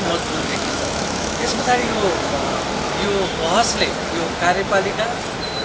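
Steady road traffic noise from passing cars, a van and motorcycles on a street below, with a man's voice speaking over it.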